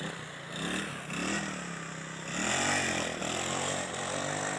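Motorcycle engine revving hard while being ridden in stunts, pitch climbing and dropping in several surges, then held at steady high revs for the last second or so.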